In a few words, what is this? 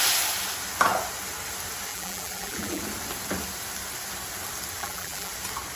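frying food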